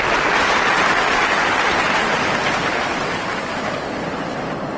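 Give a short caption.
Audience applauding steadily in a concert hall after an orchestral and choral performance.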